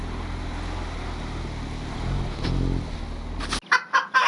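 BMW R 1250 GS Adventure's boxer-twin engine running as the bike wades through a deep, muddy puddle, the revs rising briefly about two to three seconds in. Near the end the engine sound cuts out abruptly and gives way to loud, choppy warbling bursts.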